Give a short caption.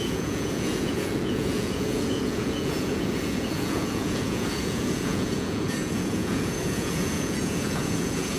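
Freight cars of a mixed freight train rolling past steadily on curving track: a continuous rumble of steel wheels on rail, with faint high wheel squeal coming and going.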